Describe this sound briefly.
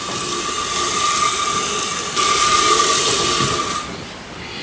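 A linear guide bearing block carrying a magnetic-base dial indicator, pushed by hand along a steel profile rail.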